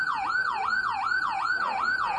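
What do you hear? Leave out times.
Police siren in a fast yelp.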